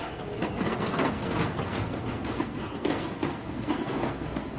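Wooden cedar boards knocking and clacking against each other and the rack as they are picked up and handled, with a loud knock about the start, alongside the rattle of a cart rolling over a concrete floor and a steady low rumble.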